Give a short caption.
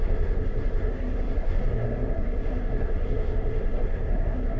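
Diesel railcar's engine idling steadily, a constant low hum heard from inside the passenger cabin while the train stands at the station.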